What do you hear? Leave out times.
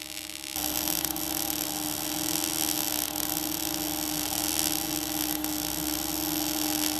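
MAG (gas-shielded wire) welding on steel, run vertical-up in short-arc mode at about 86 amps with a weaving torch.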